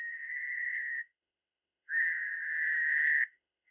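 Recorded Fowler's toad calls played back: steady, nasal buzzing trills at one high pitch, each about one and a half seconds long with a slight upward slur at the start. One call ends about a second in, a second follows about two seconds in, and a third begins near the end.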